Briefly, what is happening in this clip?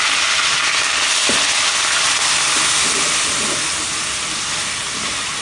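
Chopped onion hitting hot oil in a metal kadai and sizzling, stirred with a steel ladle with a few light scrapes.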